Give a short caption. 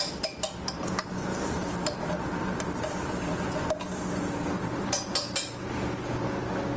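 Curry sauce sizzling in a stainless steel saucepan on a gas burner while a metal spoon stirs it and clinks against the pan now and then, over a steady low hum.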